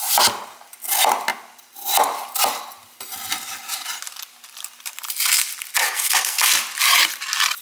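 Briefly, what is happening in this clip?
Kitchen knife chopping food on a cutting board.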